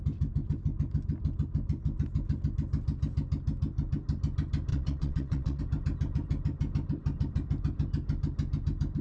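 Outrigger fishing boat's engine running steadily under way, a fast, even putter of firing pulses.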